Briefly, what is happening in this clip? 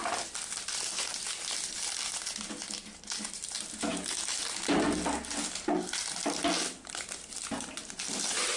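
Plastic biscuit wrappers of Dark Fantasy Choco Fills crinkling and rustling in the hands as a packet is handled and opened, with many sharp crackles.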